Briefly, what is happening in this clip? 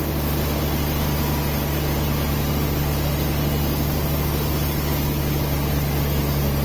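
Large sawmill band saw running steadily as its blade cuts lengthwise through a big log: a loud, even drone with a deep, constant motor hum underneath.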